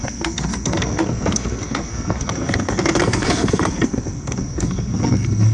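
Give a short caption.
Irregular clicks and rustling of loose wiring being handled and fed down past a car's kick panel, over a steady high thin whine.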